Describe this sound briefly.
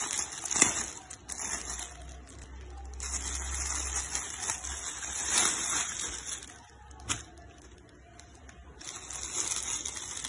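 Clear plastic saree packaging crinkling and rustling as hands handle and open it.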